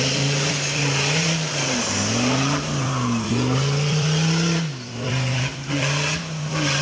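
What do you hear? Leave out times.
Off-road 4x4 competition vehicle's engine revving up and down again and again as it works through the course.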